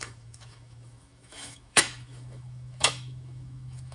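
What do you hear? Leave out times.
Small metallic clicks and light rattles of gauge brackets, nuts and a screwdriver against an aluminum instrument panel as the gauges are fitted and secured.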